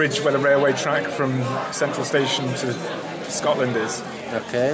Sonic Memories, interview series. Asking people memories about sound.
Tyne and Wear, UK